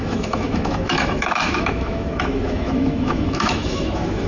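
A few sharp, separate clicks and clacks: the tail-light nuts being taken off by hand and the plastic tail-light unit being loosened from the car body. The loudest group comes about one and a half seconds in.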